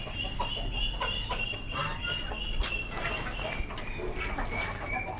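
Aseel hens clucking as they peck at millet, with short taps of beaks on the feed. A steady high-pitched tone runs in the background.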